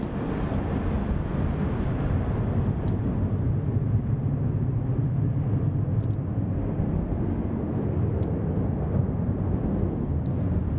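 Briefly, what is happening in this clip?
Boeing 767 jet engines at takeoff thrust heard from a distance, a steady deep noise that gradually loses its higher hiss as the airliner rolls, lifts off and climbs away.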